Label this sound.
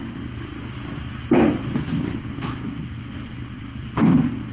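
cat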